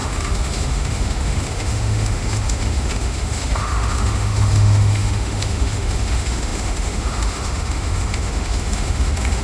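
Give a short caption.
Gusty wind buffeting the microphone.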